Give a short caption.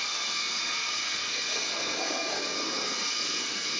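The Pratt & Whitney J57 turbojet engines of a KC-135A Stratotanker running steadily during a ground engine run. It is a loud, even jet whine made of several steady high tones over a rushing roar.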